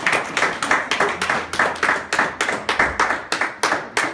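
People clapping: quick, sharp claps several a second, fading near the end.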